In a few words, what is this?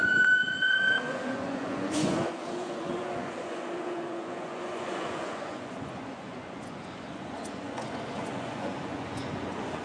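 siren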